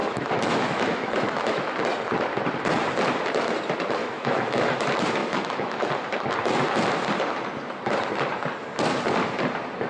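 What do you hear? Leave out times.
Aerial fireworks exploding in a continuous, dense barrage: a rapid run of bangs and crackles with no pause.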